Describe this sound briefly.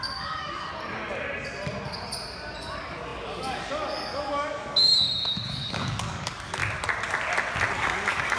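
Gym sounds of a youth basketball game: sneakers squeaking on the hardwood court and a basketball bouncing, with spectators' voices in a large echoing hall.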